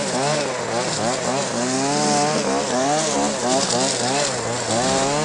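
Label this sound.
brush cutter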